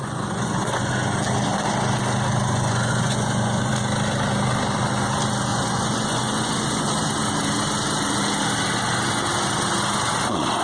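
2019 Honda CR-V LX's 2.4-litre four-cylinder engine idling steadily, a low even hum. A short falling sweep is heard near the end.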